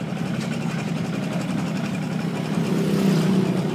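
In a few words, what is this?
vehicle engine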